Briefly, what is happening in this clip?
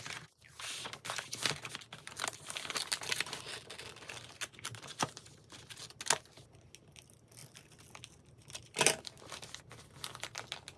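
Wrapping paper being handled by hand: rustling, sliding and tearing. Further on comes a long stretch of metallic foil wrapping paper crinkling as it is folded, with a few sharp taps in between.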